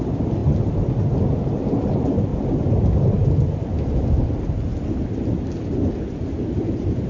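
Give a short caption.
Thunderstorm: steady rain falling with rolling thunder.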